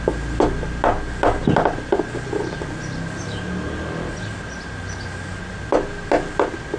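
Littlest Pet Shop plastic figurines tapped and set down on a tabletop: a quick run of about seven sharp clicks, then three more near the end, over a faint steady high hum.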